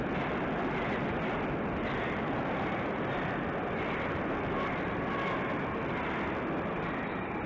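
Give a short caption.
A Moskva 2020 (81-775/776/777) metro train arriving at an underground station.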